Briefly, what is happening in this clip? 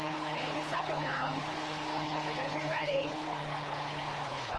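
Countertop blender motor running steadily under load while it churns a thick banana and sunflower-seed batter.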